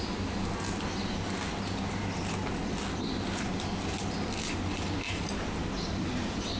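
Small knife cutting through a toasted bread sandwich on a plastic chopping board: a run of faint, crisp crunches as the blade saws through the toasted crust, over a low steady hum.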